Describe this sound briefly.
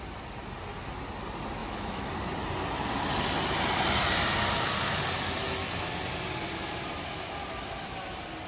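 City bus driving slowly past close by.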